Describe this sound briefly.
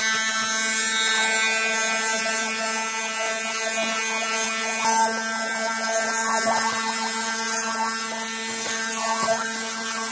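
Electric blender running at a steady speed, a constant motor whine, puréeing basil and pandan leaves with water.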